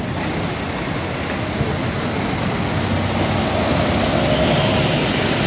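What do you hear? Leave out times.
Street traffic noise.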